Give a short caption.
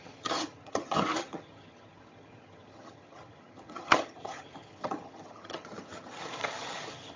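A long cardboard shipping box being handled on carpet: hands scraping, rubbing and tapping the cardboard in irregular bursts.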